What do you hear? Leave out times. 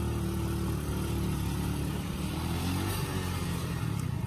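Small motorcycle engine pulling a passenger sidecar, running under way.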